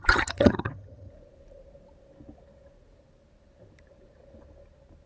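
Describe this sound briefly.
Waterproof camera housing pulled through seawater on a fishing line: muffled underwater rushing and gurgling that swells in surges, over a faint steady hum.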